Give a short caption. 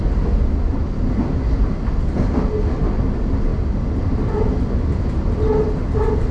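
Class 717 Siemens Desiro City electric train running between stations, heard from inside the carriage: a steady, loud rumble of wheels on rail.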